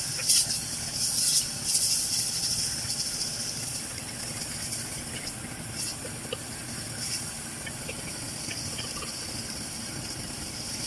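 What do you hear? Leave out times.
Spiced onion-and-tomato masala sizzling in hot oil in a clay pot while a wooden spoon stirs and scrapes through it, with scattered clicks of the spoon.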